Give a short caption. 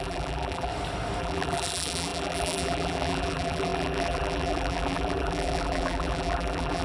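Norfolk Southern freight train of tank cars rolling past: a steady rumble of wheels on rail, with thin, steady squealing tones from the wheels.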